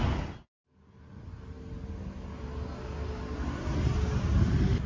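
Street noise cuts off abruptly into a moment of silence, then a low, steady indoor rumble with a faint hum fades in and grows louder.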